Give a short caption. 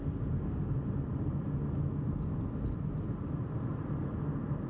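A car driving on a highway.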